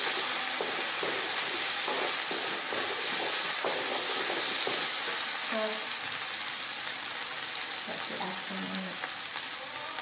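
Ground spice paste sizzling in a little oil in a metal wok, a steady frying hiss as it is sautéed until fragrant. During the first half a wooden spatula stirs it, knocking and scraping against the pan; then the sizzling goes on alone, slowly getting a little quieter.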